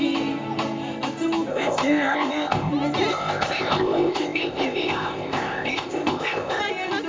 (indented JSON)
{
  "title": "AfricanTide, Igglehorst, Dortmund - Sounds of Solidarity...",
  "date": "2017-07-15 15:44:00",
  "latitude": "51.51",
  "longitude": "7.41",
  "altitude": "86",
  "timezone": "Europe/Berlin"
}